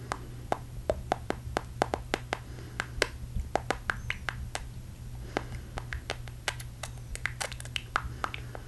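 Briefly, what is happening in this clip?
Close-miked mouth sounds.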